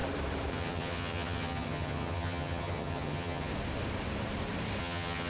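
Fountain water jets splashing down into the basin: a steady rush of falling water that swells twice as the jets surge. There is one short thump about two seconds in.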